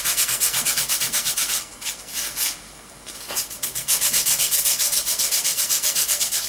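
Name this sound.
hand sanding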